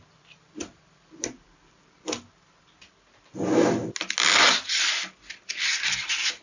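Small magnetic balls clicking together a few times as magnetic-ball pieces are pushed into place, then two longer scraping, rattling stretches, the louder one about three and a half seconds in, as a plastic card is worked against a sheet of the magnetic balls.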